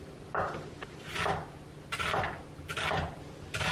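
Chinese cleaver cutting tofu and red onion on a wooden cutting board: five knife strokes, roughly one a second, each ending in a knock of the blade on the board.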